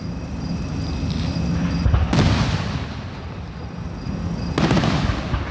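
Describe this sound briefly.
Aerial firework shells bursting overhead.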